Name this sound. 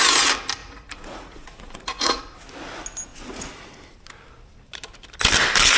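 power drill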